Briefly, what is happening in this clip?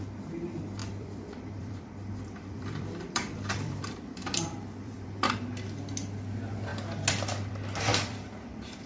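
Scattered clicks and light clatter from a screwdriver and the plastic and metal parts of a laser printer being taken apart, over a steady low hum.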